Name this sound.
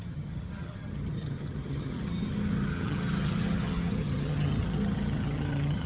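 motorcycle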